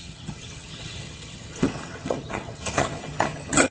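A few light clicks and knocks as a key is worked in an electric scooter, over quiet outdoor background.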